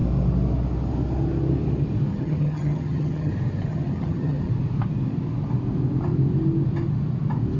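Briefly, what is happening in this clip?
A motor running steadily with a low, even hum, mixed with indistinct voices and a few light clicks of handling.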